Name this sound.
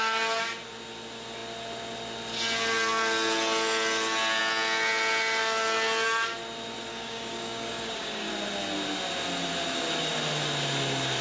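router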